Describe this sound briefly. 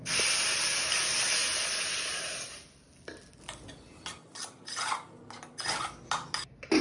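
Spoon stirring and scraping inside an aluminium pressure cooker.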